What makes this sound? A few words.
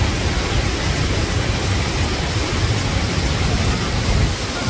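backup alarm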